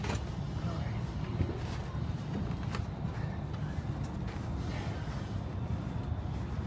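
A plastic pet kennel's wire door latching shut with a sharp click just after the start, followed by a few faint knocks. A steady low background noise runs underneath.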